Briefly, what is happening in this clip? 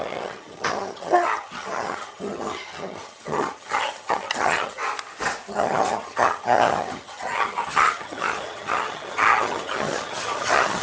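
Two giant schnauzers at rough play, barking in short repeated bursts amid scuffling.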